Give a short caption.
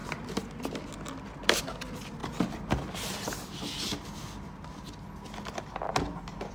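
Cardboard packaging of a power bank being handled and opened.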